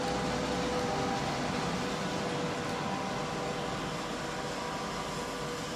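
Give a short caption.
SS8 electric locomotive hauling passenger coaches past.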